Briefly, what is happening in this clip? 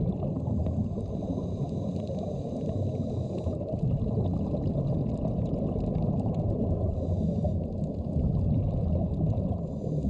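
Underwater ambience.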